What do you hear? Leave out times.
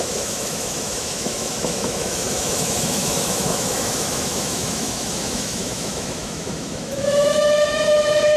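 Steam train hauled by Bulleid West Country class locomotive 34046 Braunton approaching and passing below.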